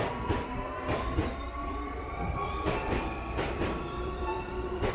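Electric train running past, its motor whine rising slowly in pitch as it speeds up. Its wheels clack over a rail joint in quick pairs about every two seconds.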